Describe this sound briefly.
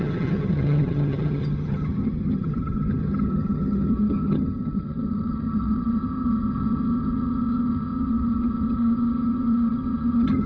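Pro 4 dirt-track race car's engine heard from inside the cockpit, rising and falling in pitch as the throttle is lifted into the turns and opened again down the straights, with long steady stretches between.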